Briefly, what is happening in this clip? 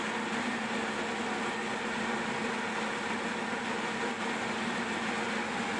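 Soybean splitting and dehulling machine running steadily with a constant hum, as split soybeans feed down its chute.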